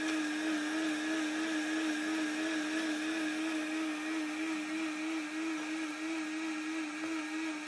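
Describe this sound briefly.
High-speed countertop blender blending frozen strawberries with cooked millet.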